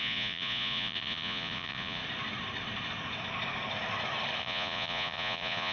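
Tsunami sound decoder in an HO-scale BNSF C44-9W model playing its GE FDL-16 diesel at idle with the air compressor effect, through the model's small speaker: a loud, steady hissing rumble.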